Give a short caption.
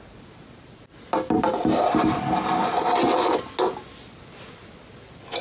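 Tabletop handling on a wooden table.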